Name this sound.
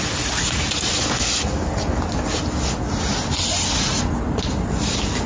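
cat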